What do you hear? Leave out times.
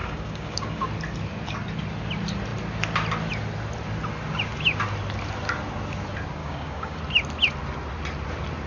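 Ducklings peeping now and then with short high calls while they paddle and dabble in a shallow metal basin of water, with small splashes and drips. A steady low hum runs underneath.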